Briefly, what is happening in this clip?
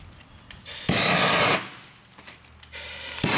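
Propane shrink-wrap heat gun fired in short bursts, each a rushing blast that most often starts with a sharp click: four bursts.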